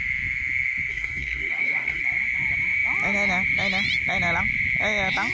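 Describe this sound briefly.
Night chorus of frogs and insects in a wet rice field: a steady high-pitched drone.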